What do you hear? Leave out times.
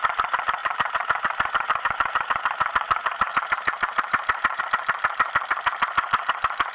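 Homemade twin-cylinder Stirling engine running at a steady speed.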